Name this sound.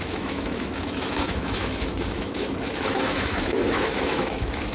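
plastic wrap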